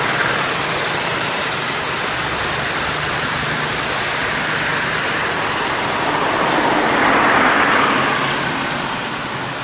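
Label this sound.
background noise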